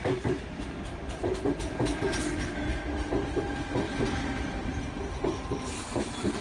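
Sydney Trains Tangara electric train pulling into the platform, its wheels clacking over rail joints under a steady motor whine. A brief hiss comes about five and a half seconds in.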